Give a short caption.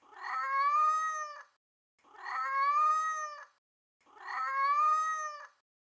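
Recorded domestic cat meows played back on a loop from a cat-sound app.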